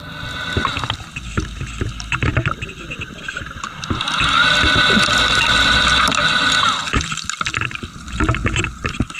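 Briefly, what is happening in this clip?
Scuba diver breathing through a regulator underwater: inhalations with a steady whistling hum alternate with exhaled bubbles crackling and popping past the housing, several breaths in turn.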